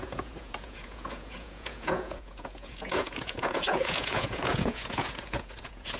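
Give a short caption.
A knife slicing along the packing tape of a cardboard shipping box, with a few scattered scrapes and taps.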